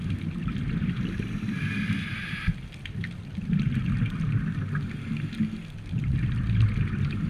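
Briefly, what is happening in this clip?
Scuba diver breathing through a regulator underwater, heard through a camera housing.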